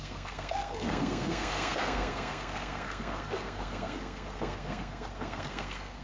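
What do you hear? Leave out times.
Dogs jumping into a swimming pool and paddling through the water.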